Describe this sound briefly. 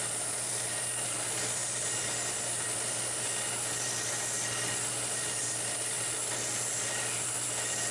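Bench belt sander switched on and running with a steady motor hum.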